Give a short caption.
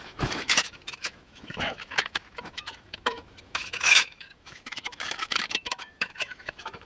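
Thin metal panels of a folding wood-chip camp stove clicking, clinking and scraping as it is slid out of its fabric pouch and unfolded by hand.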